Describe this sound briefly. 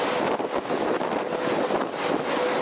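Powerboats running at high speed through choppy open sea: a steady engine hum under rushing water and spray, with heavy wind buffeting the microphone.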